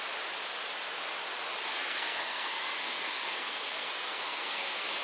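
Small river waterfall: a strong current pouring over it with a steady, even rush of water.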